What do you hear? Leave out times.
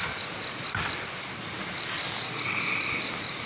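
Hatchet chopping into a pine trunk.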